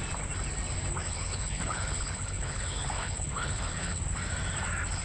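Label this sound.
baby bird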